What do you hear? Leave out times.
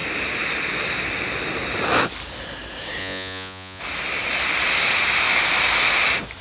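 A person blowing into a smouldering tinder nest of dry grass to fan it into flame.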